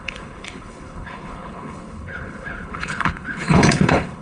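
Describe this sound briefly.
Small metal parts and tools clinking and clattering on a workbench. Light scattered clicks.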